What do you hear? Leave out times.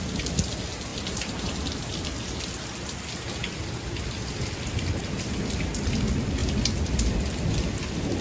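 Rain falling steadily, with many small drop ticks.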